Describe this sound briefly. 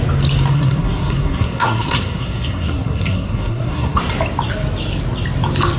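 Water sloshing and dripping in a stainless steel bowl as hands rinse soaked herbs and lift them out.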